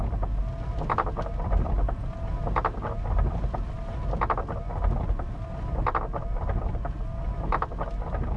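Truck windshield wipers sweeping across a rain-soaked windshield about once every second and a half. Each pass is a brief rubbing swish, over a steady low rumble of heavy rain on the cab.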